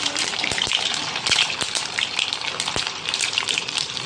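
Hot oil bubbling and sizzling in a wok on a gas stove, with frequent sharp, irregular crackling pops over a steady high hiss.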